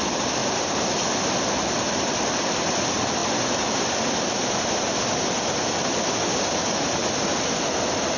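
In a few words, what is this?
river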